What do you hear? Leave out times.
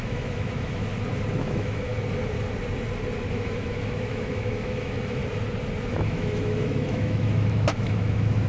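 John Deere 9870 STS combine running steadily while harvesting wheat, heard inside the cab.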